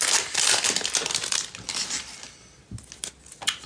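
Plastic wrapper of a baseball card pack crinkling and tearing as it is pulled open, then a few light clicks as the cards are handled near the end.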